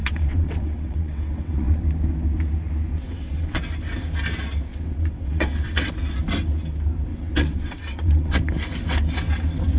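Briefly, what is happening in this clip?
Wood fire crackling in a clay tandoor oven while a long wooden stick pokes and stirs the burning wood, giving scattered scrapes and knocks over a steady low rumble.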